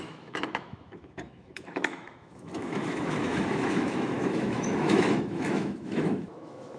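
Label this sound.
roll-up door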